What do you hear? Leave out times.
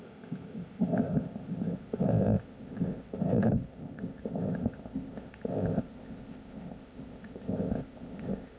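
Underwater sound as heard through a submerged camera: irregular low thumps and rumbles coming in clusters.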